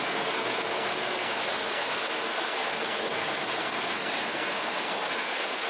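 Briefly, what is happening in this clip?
RYOBI 758P eight-colour sheetfed offset press running at production speed, sheets being delivered onto the pile: a steady, loud mechanical clatter and hiss with a fast, even rhythm.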